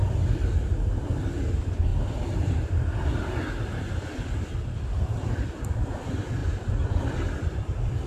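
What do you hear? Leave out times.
A railway train passing on the track: steady noise of wheels running on the rails.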